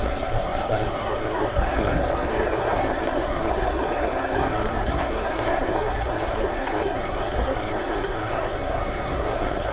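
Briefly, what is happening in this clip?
Steady underwater rush of river current, heard through a submerged camera housing, with an uneven low rumble and a faint steady hum.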